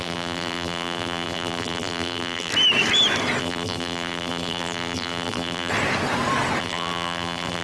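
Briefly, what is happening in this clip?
Mallard calling now and then over a steady background hiss.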